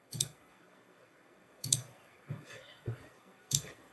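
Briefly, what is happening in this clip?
Computer mouse clicking.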